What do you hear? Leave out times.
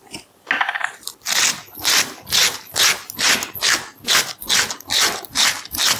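Hand-turned salt mill grinding.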